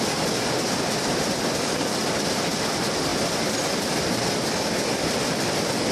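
Shuttleless towel looms running at speed: a loud, steady, rapid mechanical clatter with no letup.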